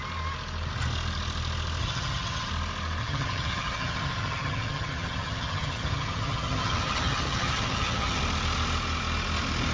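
An Eicher tractor's diesel engine runs steadily, powering a paddy thresher whose drum and fans whir continuously. About six and a half seconds in, the whir grows a little louder.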